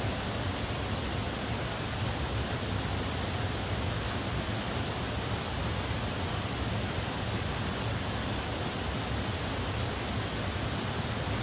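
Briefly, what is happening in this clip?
Steady, even rush of falling water, with no change throughout: water spilling from a cave's overhang into a pool.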